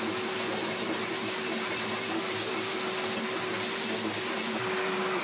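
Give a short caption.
Electric random orbital sander running steadily on an end-grain birch plywood panel, a constant hum over a hiss.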